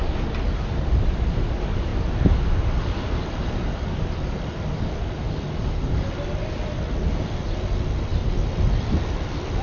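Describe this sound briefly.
Wind rushing over a bike-mounted camera's microphone while cycling, a steady low rumble mixed with tyre noise on the road.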